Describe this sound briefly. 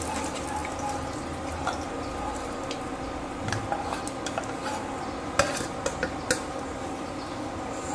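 Metal tongs stirring diced potatoes, carrots and onions in a pan, scraping and clicking against it over a steady frying sizzle.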